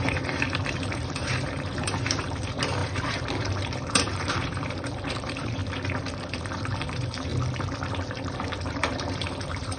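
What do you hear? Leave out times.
Chicken curry bubbling as it simmers in a steel pan on a gas stove.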